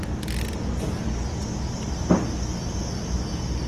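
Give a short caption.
A few light metallic clicks and knocks as a bolt is hand-threaded into the slide piston of a Hanbell screw compressor and tools are handled.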